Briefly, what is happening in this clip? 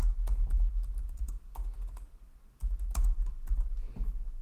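Typing on a computer keyboard: irregular keystrokes with short pauses between them, over a low hum.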